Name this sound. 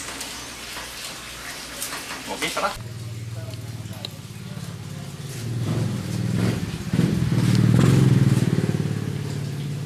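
motorcycle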